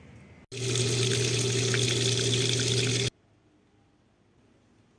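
Water running hard and steadily, with a low hum under it; it starts abruptly about a second in and cuts off suddenly a little after three seconds.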